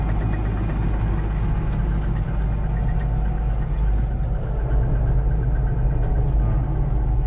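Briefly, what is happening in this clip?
John Deere 5820 tractor's diesel engine running steadily while driving across a field, heard from inside the cab, with a continuous light rattle over the engine sound.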